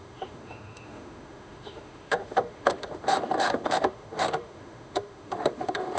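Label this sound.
ratchet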